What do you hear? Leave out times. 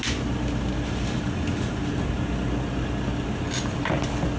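A cat scuffling with a plush toy and a shoe on a hardwood floor.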